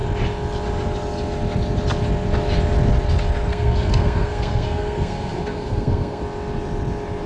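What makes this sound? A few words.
engine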